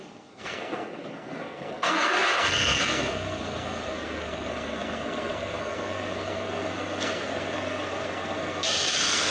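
A 2006 Smart Fortwo's small three-cylinder petrol engine is started about one and a half seconds in, heard from inside the cabin. It catches at once with a brief loud burst, then settles to a steady idle. A hiss comes in near the end.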